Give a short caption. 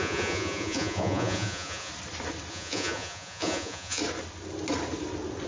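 A wooden spatula knocking and scraping against a metal wok as it stirs chopped pork lung frying in a little liquid, over a faint sizzle.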